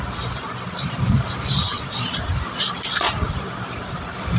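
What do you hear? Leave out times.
A small child handling a sheet of paper and a pencil on a floor: soft, scattered rustles and light knocks.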